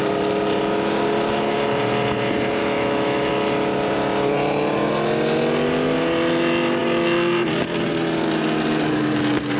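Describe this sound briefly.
2023 Yamaha MT-10's crossplane inline-four engine under way, its pitch rising and falling with the throttle, with four brief dips in the sound. Steady wind rush runs underneath.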